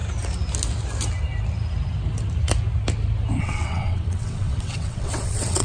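Ramp (wild leek) leaves being picked by hand: a few crisp snaps of leaf stems a second or two apart, the sharpest near the end, over a low steady rumble.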